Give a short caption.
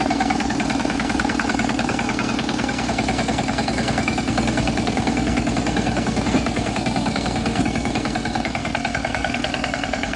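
DK Champion 160 DI mini tractor's 16 HP single-cylinder water-cooled diesel engine idling steadily with a regular beat.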